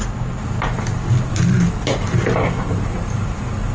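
A handful of light knocks and clatters of plastic kitchenware as a plastic bowl and cutting board are shifted about on a tiled floor, mostly in the middle second or so.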